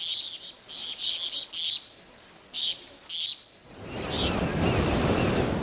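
Small birds chirping in short repeated bursts. About four seconds in, a rushing wash of ocean surf swells up and stays loud.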